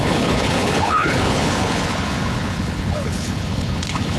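Small waves breaking and washing over a pebble beach in a steady hiss. A short high-pitched cry rises above it about a second in, and a few sharp clicks come near the end.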